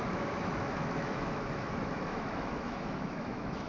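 Moscow Metro "Moskva-2020" train pulling out of the platform and running into the tunnel: a loud, dense running noise that begins to thin and fade near the end.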